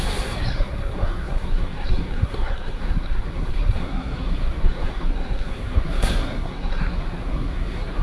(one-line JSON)
{"title": "Taitung Station, Taiwan - outside of the Station", "date": "2014-01-18 10:45:00", "description": "Travelers to and from the Station outside the channel, Binaural recordings, Zoom H4n+ Soundman OKM II", "latitude": "22.79", "longitude": "121.12", "timezone": "Asia/Taipei"}